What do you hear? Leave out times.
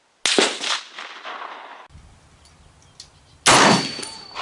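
A string of rifle shots from an M1A National Match semi-automatic rifle.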